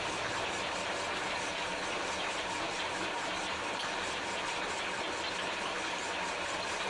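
Potter's wheel turning under a clay jar being shaped by hand: a steady mechanical running noise with a fast, regular ticking, and one louder click about four seconds in.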